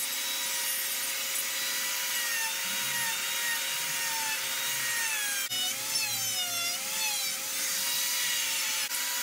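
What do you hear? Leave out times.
Electric die grinder with a carving bit, running at a steady high whine as it grinds into wood.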